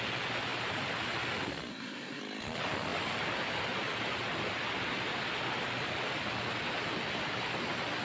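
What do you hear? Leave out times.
Stihl chainsaw at full throttle ripping lengthwise along a log, a loud steady rasping noise from the chain cutting wood.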